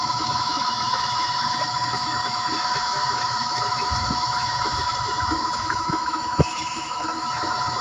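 Electric jet pump running, its discharge pipe pouring a steady stream of water into a drum with a constant splashing hiss over a steady high hum, with a few soft knocks in the second half.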